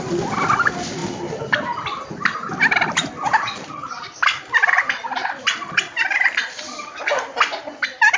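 Domestic turkeys gobbling again and again, a rattling run of sharp calls from the flock. A burst of wing flapping comes right at the start.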